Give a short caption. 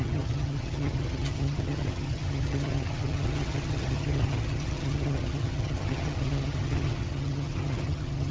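Steady low engine and road rumble inside a vehicle's cab, driving on a rain-wet highway.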